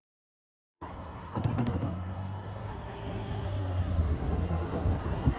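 Silent for about a second, then road traffic: cars and a pickup driving past on the road beside the crossing, with a steady low engine hum growing a little louder toward the end.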